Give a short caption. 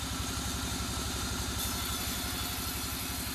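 Bandsaw running steadily while its blade rips a slab of soft albasia wood fed through by hand, a steady low hum under the hiss of the cut, which swells and eases a few times.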